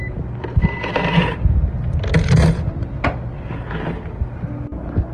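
Laundromat machines running with a low rumble, broken by irregular knocks, clicks and short bursts of metallic clatter; the loudest clatter comes about two seconds in.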